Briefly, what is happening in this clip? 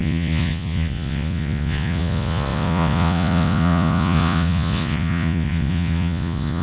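Motocross dirt bike engines revving and running around a dirt track, rising and falling in pitch as bikes accelerate, shift and pass several times.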